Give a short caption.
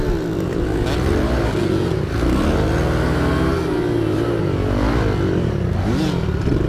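Kawasaki KLX 110 pit bike's small four-stroke single-cylinder engine being ridden hard, its pitch rising and falling over and over as the throttle is opened and closed.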